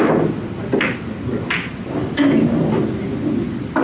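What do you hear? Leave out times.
Pool balls clacking against one another, with duller knocks, about a dozen irregular strikes. Many tables are in play at once, so the strikes come from several games.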